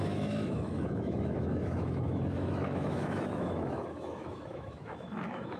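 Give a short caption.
Street traffic heard from a moving two-wheeler.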